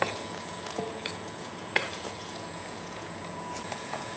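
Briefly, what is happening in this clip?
Wooden spatula stirring minced garlic in oil in a wok, with several sharp taps of the spatula against the pan.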